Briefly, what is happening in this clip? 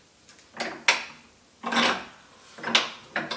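A bench vise being tightened by its handle to clamp a cuttlefish bone mold between wooden jaws: a few light clicks.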